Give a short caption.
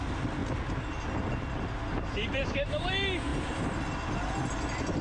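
Steady rush of wind and tyre hum on a bike-mounted camera riding in a pack of road cyclists.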